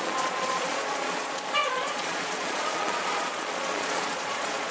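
Heavy rain pouring down on a flooded street: a steady, dense hiss of rain on water and pavement.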